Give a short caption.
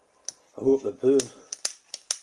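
Plastic bag crinkling in two spells as solid-fuel pellets are taken out.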